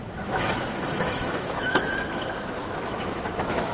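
Steady rumble of vehicle noise, with a single sharp click about two seconds in.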